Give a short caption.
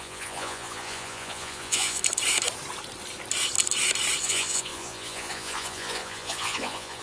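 Pool water splashing and trickling as penguins swim and paddle at the surface, over a faint steady hum.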